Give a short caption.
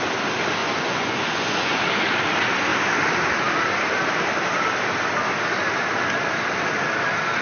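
Rushing water of a rocky mountain stream, a steady, even hiss that holds throughout.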